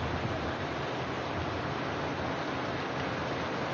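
Heavy rain pouring down steadily onto a flooded street, a dense, even rushing noise with no breaks.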